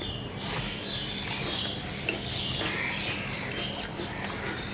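Close-up eating sounds of two people eating rice and curry with their hands: wet chewing and lip smacking, with one sharp click about four and a half seconds in.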